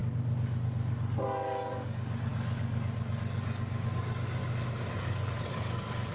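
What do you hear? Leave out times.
BNSF freight train's GE ES44DC lead locomotive sounding its multi-note horn as it approaches: two long blasts, a short one and a final blast, the grade-crossing signal, over the diesels' low rumble.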